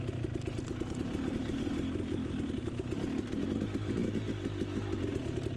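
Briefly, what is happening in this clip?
Off-road motorcycle engine being ridden, revving up and falling back again and again as the throttle is opened and closed.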